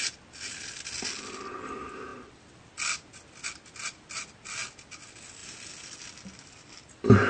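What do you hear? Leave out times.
Gold Dollar straight razor scraping through lathered beard stubble.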